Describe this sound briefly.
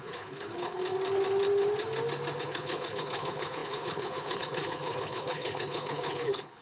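Domestic electric sewing machine stitching in three runs.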